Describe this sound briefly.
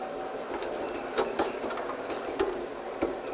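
Irregular clicks and knocks of hands handling orange PVC sanitary pipe and fittings.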